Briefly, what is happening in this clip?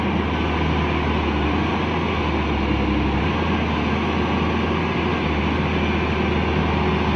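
Hyundai wheeled excavator's diesel engine running steadily as the machine works.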